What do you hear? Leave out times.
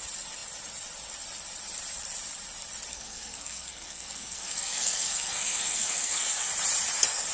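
Onion, tomato and green chilli masala sizzling in an iron kadai while a metal spatula stirs and scrapes against the pan.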